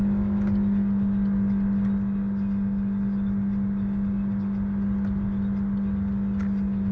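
The 2017 Toyota Yaris's 1.5-litre four-cylinder engine at full throttle through its CVT, heard from inside the cabin. The revs climb in the first half-second, then hold at one steady, high pitch near the red line while the car keeps gaining speed, the constant-rpm drone typical of a CVT under hard acceleration.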